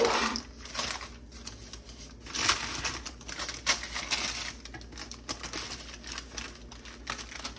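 Parchment paper crinkling and rustling as the paper lining of a cake pan is handled, in irregular bursts with small clicks, louder at the start and again near three seconds in.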